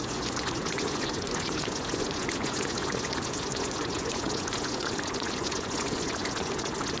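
A pot of thick seafood curry simmering over a wood campfire: a steady low bubbling with many small pops and crackles scattered through it.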